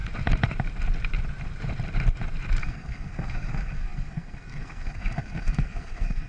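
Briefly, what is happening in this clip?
Mountain bike riding fast down a rough dirt singletrack: wind buffeting the microphone over the rumble of tyres on dirt and stones, with frequent sharp knocks and rattles as the bike hits bumps.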